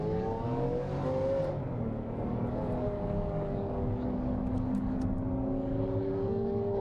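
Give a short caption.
Car engine heard from inside the cabin, accelerating with its pitch rising.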